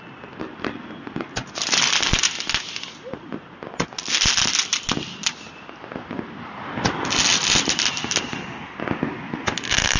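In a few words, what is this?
fireworks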